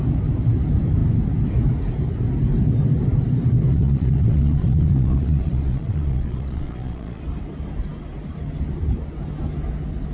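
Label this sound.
diesel railcar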